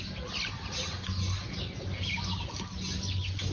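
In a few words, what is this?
chewing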